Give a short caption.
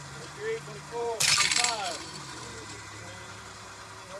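A rope pull-test rig (rope under a 4:1 haul system and winch) being loaded toward failure.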